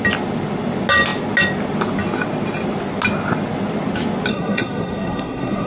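Metal knife and fork clinking against a ceramic plate while cutting pancakes: two sharp ringing clinks a little over half a second in, then a few fainter taps.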